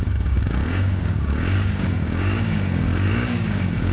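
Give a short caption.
Bajaj Discover 110's single-cylinder four-stroke engine running, heard close at the silencer.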